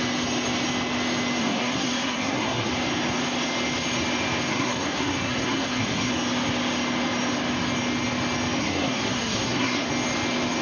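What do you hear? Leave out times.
Embraer Praetor 600 business jet's twin Honeywell HTF7500E turbofans running steadily at idle on the ground. It is a constant, even engine noise with a steady low hum held throughout.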